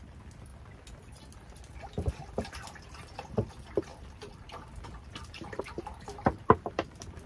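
Water dripping and splashing, with irregular light taps and knocks; a few sharper knocks come about six seconds in.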